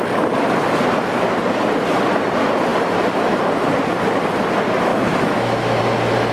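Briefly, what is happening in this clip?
Queen of Falmouth passenger ferry's engine running steadily under way, a low hum beneath wind on the microphone and the rush of water along the hull. The engine note changes abruptly a few times.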